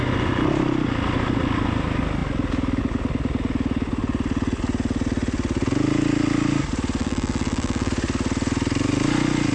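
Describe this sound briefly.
A vehicle engine running continuously, its pitch rising and falling as it speeds up and eases off.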